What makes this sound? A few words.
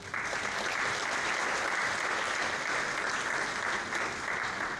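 applause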